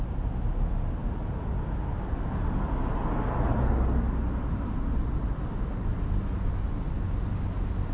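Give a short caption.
Road traffic: a steady rumble of cars and trucks on the street.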